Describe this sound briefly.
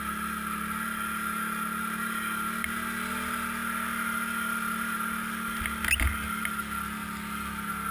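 ATV engine running at a steady pace while riding, with a constant droning tone.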